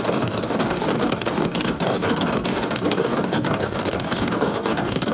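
Loud steady rushing noise with a constant fine crackle, heard inside a car cabin.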